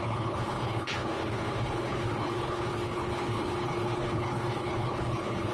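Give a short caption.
A steady mechanical drone made of several steady tones.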